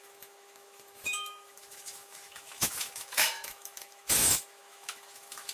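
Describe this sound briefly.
Metal parts and hardware of a Smith machine and cable gym clinking, rattling and knocking as they are handled and fitted together, over a steady faint hum.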